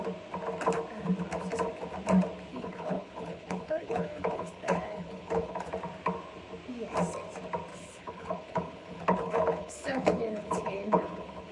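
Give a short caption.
Indistinct voices talking, with scattered light clicks and taps as craft materials are handled.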